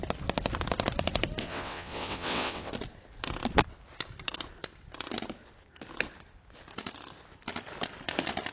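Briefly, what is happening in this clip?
Paintball markers firing in rapid strings of shots.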